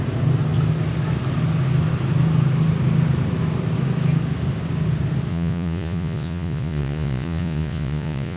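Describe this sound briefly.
A steady low mechanical hum and rumble over a noisy background, with a few faint short high chirps.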